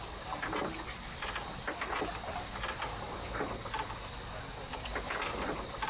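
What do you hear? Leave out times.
Outdoor ambience: a steady high-pitched insect drone, with scattered short clicks and chirps.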